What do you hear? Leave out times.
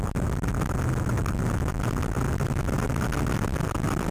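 Motorcycle engine running at road speed under heavy, steady wind rush on the microphone.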